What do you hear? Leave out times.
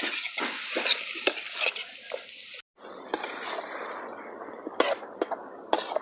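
Chicken pieces and masala frying with a steady sizzle in a metal kadai, stirred with a metal ladle that scrapes and clinks against the pan.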